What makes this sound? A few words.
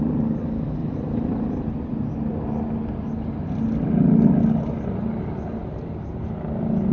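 police car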